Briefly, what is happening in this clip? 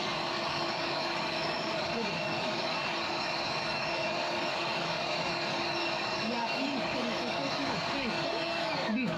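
Electric hand mixer running steadily with its beaters whipping egg whites in a glass bowl, taking them from liquid to stiff foam.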